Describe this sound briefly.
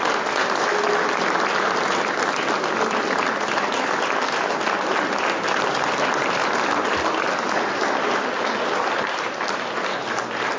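Concert audience applauding.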